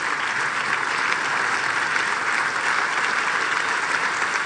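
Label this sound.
applause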